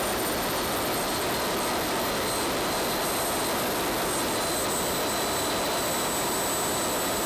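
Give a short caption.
Small RC turbojet engine burning diesel, running at full throttle with a steady roar.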